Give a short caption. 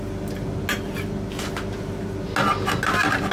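A stainless steel cake server scraping and clinking against a metal baking tray and a ceramic plate as baklava pieces are lifted out and set down. The sound comes as a few sharp clicks.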